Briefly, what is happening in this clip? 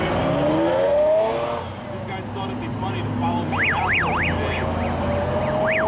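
Road traffic passing close by: cars and trucks swelling and fading one after another.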